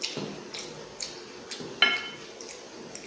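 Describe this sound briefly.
Fingers mixing biryani rice and mutton on a glass plate, giving small wet squishes and scattered clicks.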